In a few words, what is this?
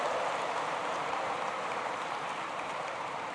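audience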